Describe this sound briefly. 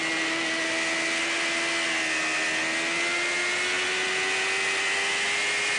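Sportbike engine running hard at high revs, heard continuously from on the bike.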